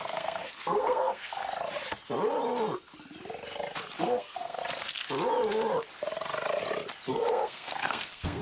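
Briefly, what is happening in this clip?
Bornean orangutans calling in an aggressive encounter between males.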